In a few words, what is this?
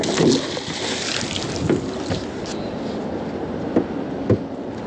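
boat handling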